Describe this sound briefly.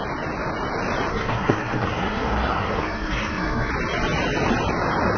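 Small sea waves breaking and washing up a sandy beach.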